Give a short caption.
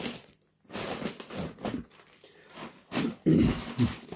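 Clear plastic clothing bags crinkling and rustling as they are handled, in several irregular bursts with short pauses between them.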